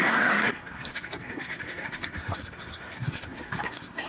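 A large flock of domestic ducks quacking together as a loud, dense chorus that cuts off suddenly under a second in. It leaves only faint scattered ticks and soft thumps.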